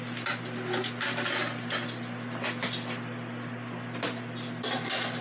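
Metal tongs and a wire smoking rack clinking and knocking against the metal pot of an electric smoker. There are a few scattered knocks, then a quick run of clatters near the end, over a steady low hum.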